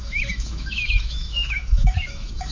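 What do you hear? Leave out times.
Cowbells clanking irregularly as a herd of dairy cows walks out to pasture.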